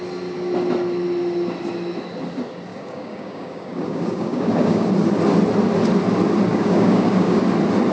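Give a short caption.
Toei Asakusa Line subway train running through a tunnel, heard from inside the car: a steady rumble of wheels on rail with a few sharp clicks.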